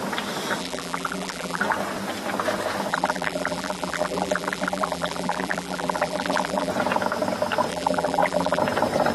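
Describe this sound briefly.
Water in a stainless steel pot heating on a gasoline-vapour burner, faintly crackling and ticking with small bubbles as it comes toward the boil.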